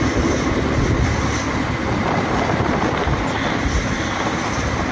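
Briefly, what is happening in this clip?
Riding noise from a motorcycle on the move: wind rushing over the microphone with a steady rumble from the engine and tyres.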